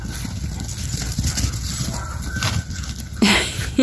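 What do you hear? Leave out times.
A dog barking and yipping during play.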